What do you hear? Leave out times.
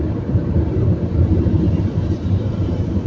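Steady low rumble of a car's tyres and engine, heard from inside the cabin while driving on a wet expressway.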